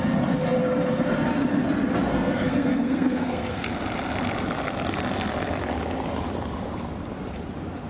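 A Tatra T3 tram passes close on curved track with a low hum and a steady whine. After about three and a half seconds this gives way to the quieter rumble of a Škoda 15T ForCity tram taking the curve further off.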